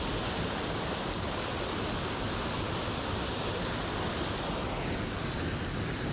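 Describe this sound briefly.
Waterfall pouring: a steady, loud rush of falling water with no let-up.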